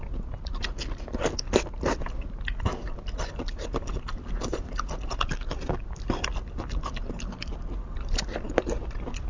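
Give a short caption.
A person chewing and biting food.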